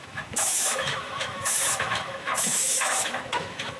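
Paint spray gun hissing in three short bursts of about half a second each.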